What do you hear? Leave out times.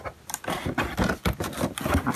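A cardboard toy box being handled and opened by hand.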